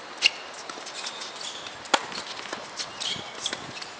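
Tennis rally: sharp racket strikes on the ball, the two loudest about a second and a half apart, with fainter clicks and footsteps of players moving on the hard court.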